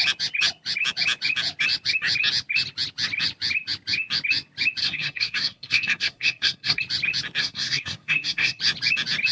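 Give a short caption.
Dense, unbroken chorus of bulbul calls, sooty-headed bulbuls mixed with ruby-throated bulbuls, in rapid, repeated high chirps: a bird-lure recording.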